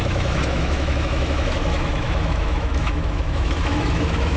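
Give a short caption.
Universal U445 DT 4x4 tractor's diesel engine running loud and steady while the tractor is driven, heard from the driver's seat.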